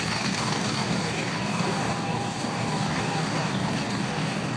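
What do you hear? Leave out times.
Engines of several dirt-track race cars running steadily as the pack circles the oval, a constant low hum heard from the grandstand, with voices of people nearby over it.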